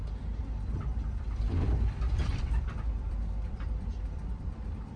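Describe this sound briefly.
Shuttle bus driving: a steady low engine and road rumble.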